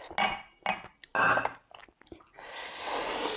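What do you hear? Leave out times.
Light clinks and short scraping sounds as a piece of octopus tentacle is dipped and stirred in a glass bowl of seafood dipping sauce.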